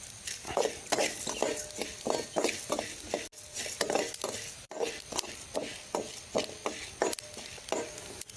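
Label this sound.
stirring pan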